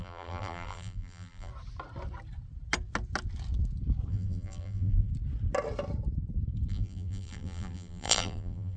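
A few sharp clinks and knocks, as of hard objects being handled, over a steady low rumble, with brief scraping bursts later on.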